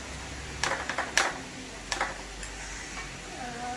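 A spatula knocking and scraping against a stainless steel mixing bowl full of brownie batter: a quick cluster of sharp clicks about a second in and a couple more just after two seconds.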